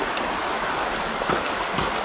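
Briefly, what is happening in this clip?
Shallow rocky river running steadily over stones.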